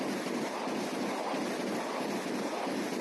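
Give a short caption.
Vande Bharat electric multiple-unit train passing close by at speed.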